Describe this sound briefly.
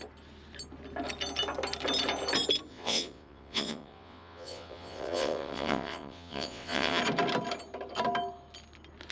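Steel tie-down chains clanking and clinking in a long run of sharp metallic rattles as they are handled on a wooden trailer deck, over a steady low hum.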